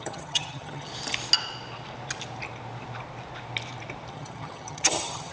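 Fork clinking against a bowl as noodles are eaten: scattered light clinks, a couple ringing briefly about one and a half seconds in, and a sharper clack near the end. A steady low hum runs underneath.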